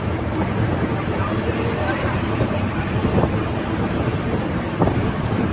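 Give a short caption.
Steady engine and road noise inside a moving vehicle's cabin at highway speed.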